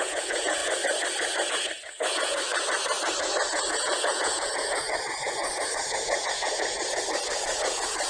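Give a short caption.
P-SB11 spirit box sweeping through radio stations.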